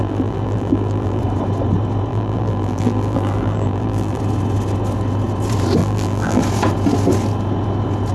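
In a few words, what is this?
taps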